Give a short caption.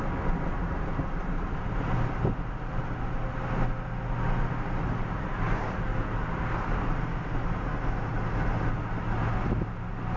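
Inside the cab of a 2005 Ford F-450 diesel dump truck on the move: a steady engine drone with tyre and road noise, and a few light knocks along the way.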